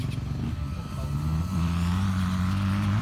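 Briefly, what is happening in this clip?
A motocross motorcycle engine running at steady revs, its note edging slightly higher.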